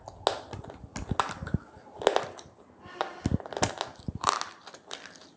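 Crunching and chewing of square pieces of edible slate, with sharp, irregular crunches several times a second.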